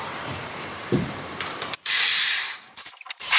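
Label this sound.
electric drill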